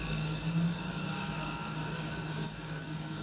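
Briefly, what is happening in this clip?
Ultrasonic cleaning bath and small water-circulation pump running.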